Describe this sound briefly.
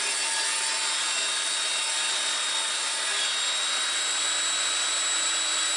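Shop vac dust extractor running steadily.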